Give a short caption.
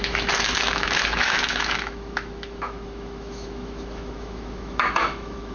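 Handling sounds at a kitchen counter: a rustle and a few knocks.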